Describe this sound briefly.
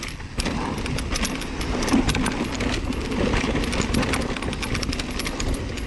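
Mountain bike riding over a rough dirt and rock trail: tyres crunching and bouncing, with the chain and frame clattering continuously over a low rumble.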